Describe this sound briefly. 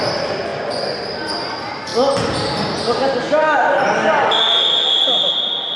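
A basketball bounces and is dribbled on a gym floor, with sneakers squeaking and players and spectators shouting in a large, echoing gym.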